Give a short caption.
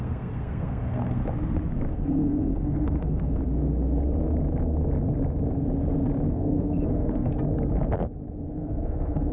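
Steady low rumble of a ride on a Segway Ninebot Max G30LP electric kick scooter: wind on the microphone and road noise.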